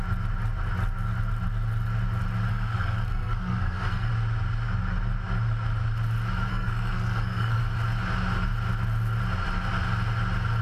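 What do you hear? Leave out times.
Ikarus C42's 100 hp Rotax 912 ULS four-cylinder engine and propeller running at low power on the runway.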